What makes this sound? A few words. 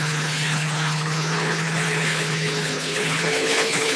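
truck engine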